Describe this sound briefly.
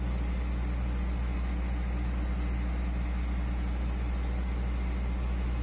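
Heavy truck's diesel engine running steadily at a low, even speed while the truck-mounted hydraulic grab crane works.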